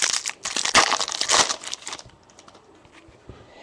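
Crinkling and tearing of a baseball trading-card pack wrapper as it is torn open, dense crackling for about two seconds, then a few faint clicks.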